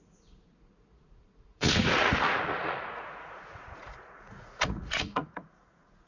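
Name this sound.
rifle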